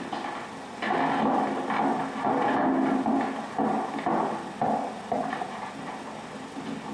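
Footsteps on a wooden floor, about two a second, dying away near the end.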